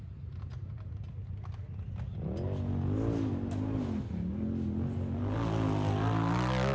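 Off-road race vehicle's engine on a hill climb: a low rumble at first, then revving hard with its pitch rising and falling over and over, getting louder toward the end.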